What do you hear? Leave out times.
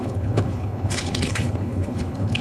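Baby Holland lop rabbits moving about a playpen: brief rustles and scrapes of their paws on a fabric mat and a woven willow tunnel.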